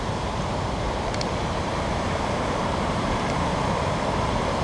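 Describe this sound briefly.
Water rushing steadily over a low weir, a continuous even rush of falling water.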